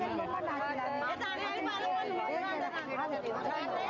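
Several women talking over one another in a group: overlapping chatter, with no single voice clear.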